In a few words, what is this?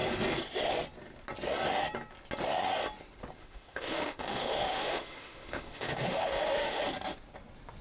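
lamp cable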